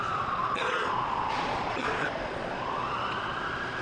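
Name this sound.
cough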